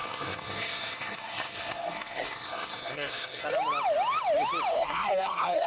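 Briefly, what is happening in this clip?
Several ambulance sirens sounding at once as a line of emergency vehicles drives past.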